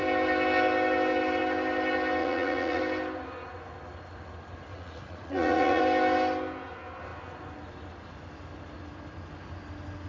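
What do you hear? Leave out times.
CSX ES44AH diesel locomotive's horn sounding for a grade crossing.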